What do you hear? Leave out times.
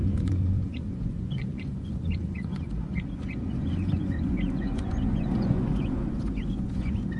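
Quail chicks peeping: many short, high chirps scattered throughout, over a low rumble.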